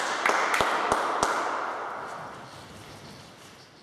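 Applause in a hall dying away over about three seconds. Through the first second and a half there are sharp, evenly spaced claps, about three a second.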